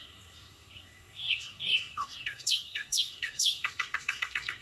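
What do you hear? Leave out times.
Nightingale singing: a run of varied phrases of sharp chirps and whistled slides that build into fast rattling trills, with short pauses between phrases.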